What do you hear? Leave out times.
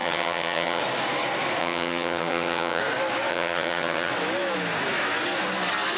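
Several dirt late model race cars' V8 engines running together at racing speed, loud and continuous, with their pitches wavering up and down as the cars sweep through the turns.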